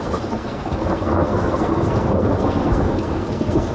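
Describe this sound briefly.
Steady rain falling, with many small drips and spatters.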